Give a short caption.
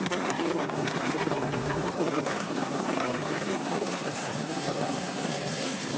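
Small motorboat underway at speed: a steady engine drone mixed with the rush of water against the hull, with wind buffeting the microphone.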